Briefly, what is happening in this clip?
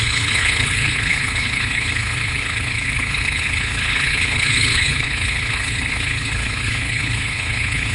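A fire pump's engine running steadily under a loud, constant rushing hiss of water being driven through a piercing nozzle.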